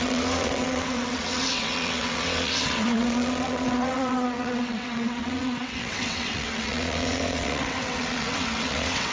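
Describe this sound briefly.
Concrete boom pump and poker vibrator running during a slab pour.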